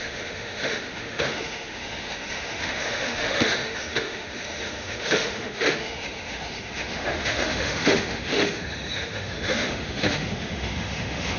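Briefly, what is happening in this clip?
Freight train of open high-sided coal wagons rolling past close by: a steady rumble of steel wheels on rail, broken by frequent irregular clacks and knocks from the wheelsets and couplings.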